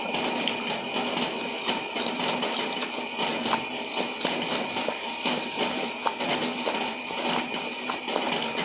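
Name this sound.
cricket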